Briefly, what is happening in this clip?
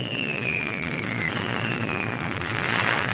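Falling aerial bombs whistling, three overlapping whistles each sliding down in pitch, over a steady low rumble of detonations.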